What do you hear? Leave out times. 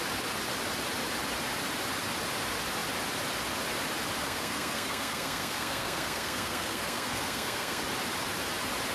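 Twin Falls waterfall: a steady rush of falling water cascading over rock, constant and unbroken.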